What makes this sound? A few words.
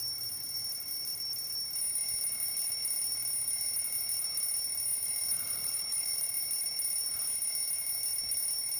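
alarm clock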